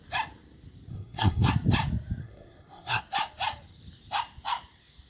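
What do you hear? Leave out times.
A dog barking repeatedly in quick runs of two to four barks.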